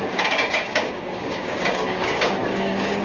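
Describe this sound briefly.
Munich M-type tram running on street track, heard from inside the car.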